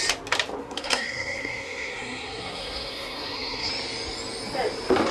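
Silence for about a second, then a few clicks and a steady hum with a high whine that rises steadily in pitch; a voice begins near the end.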